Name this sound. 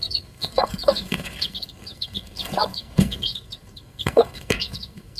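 chicks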